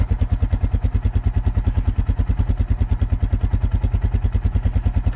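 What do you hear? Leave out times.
Off-road vehicle engine idling with a fast, even pulse.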